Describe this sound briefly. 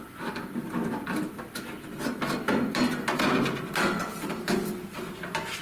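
Screwdriver driving screws into the sheet-metal control plate of a propane furnace: scattered metal clicks, knocks and scrapes.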